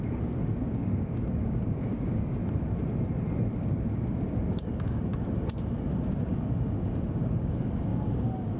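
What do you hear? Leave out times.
Cabin noise inside a 700 series Shinkansen running on the line: a steady low rumble and rush of the wheels on the rails and the airflow along the car body, with a few faint ticks scattered through it.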